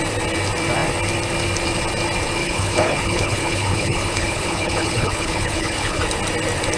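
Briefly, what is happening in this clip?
Steady mechanical whirring and rattling, with a constant hum, from the small vehicle the camera rides on as it rolls along at walking pace.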